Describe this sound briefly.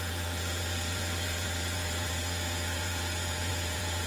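Carpet and upholstery extractor running with a steady high whine and hiss.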